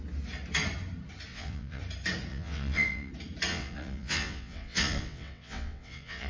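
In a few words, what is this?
workshop work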